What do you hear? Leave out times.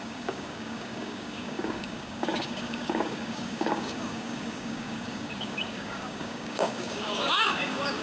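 Cricket bat striking a hard leather ball with a single sharp crack.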